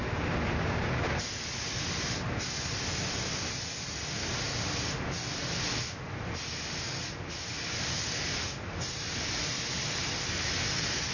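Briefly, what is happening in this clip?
Gravity-feed paint spray gun hissing with compressed air as it sprays motorcycle bodywork, the trigger let off for a moment many times.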